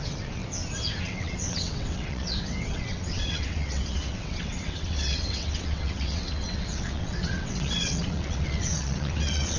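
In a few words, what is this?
songbirds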